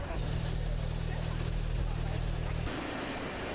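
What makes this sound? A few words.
car engine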